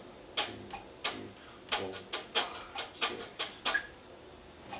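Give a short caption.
Electric guitar strummed in short, clicky, percussive strokes, playing a polyrhythm of six on four with nine-on-two triplet subdivisions. The strokes come in quick uneven clusters, with faint pitched notes under the clicks.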